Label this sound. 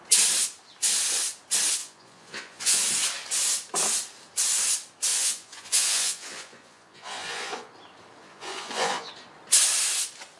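spray gun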